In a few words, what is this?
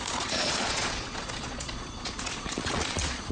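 plastic bag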